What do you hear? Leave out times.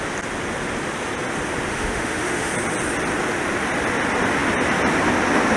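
Freight train of tank wagons behind a JR Freight EH200 twin-unit electric locomotive rolling closer, its rumble growing steadily louder over a constant hiss of rain.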